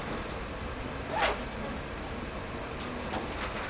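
Lecture-room tone with a short scratchy rustle, like fabric or a zipper, about one and a half seconds in, and a light click near the end.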